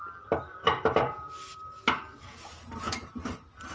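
A handful of sharp metallic clinks and knocks, some ringing briefly, as a wrench works a bolt on the fuel filter cover bracket under a car.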